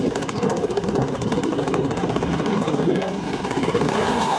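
Small petrol engine of a children's mini dirt bike running, with rapid, even firing.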